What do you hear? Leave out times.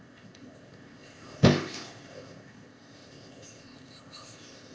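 Knife-sharpening gear being handled.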